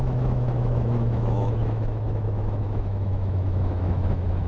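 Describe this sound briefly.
Sport motorcycle engine running steadily at cruising speed.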